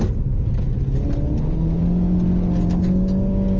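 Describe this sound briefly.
Rally car engine heard from inside the cabin, driven hard on a gravel stage: the pitch climbs and drops again and again as it accelerates and shifts gear.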